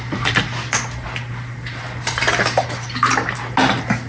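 Scattered small clicks and knocks of a person getting up from a chair and handling things on a desk, with a sharp knock near the end, over a faint low steady hum.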